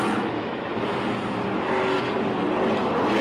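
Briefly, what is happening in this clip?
A pack of Stadium Super Trucks racing past at speed, their V8 engines revving hard.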